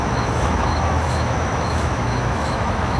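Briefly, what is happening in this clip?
Insects chirping in summer trees.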